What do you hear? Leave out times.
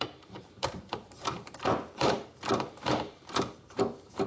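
Hand screwdriver backing out the mounting screws of an aquarium light fixture's starter/ballast.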